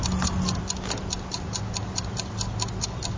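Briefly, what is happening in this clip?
Wind-up kitchen timer ticking in a quick, even rhythm.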